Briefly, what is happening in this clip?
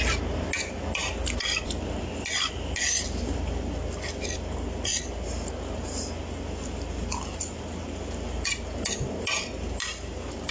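Metal spoon clinking and scraping against a ceramic plate while eating rice.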